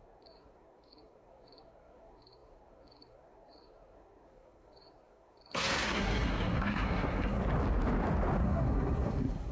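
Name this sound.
noise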